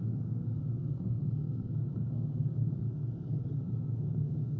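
Steady low background rumble with a faint, thin high whine held steady above it.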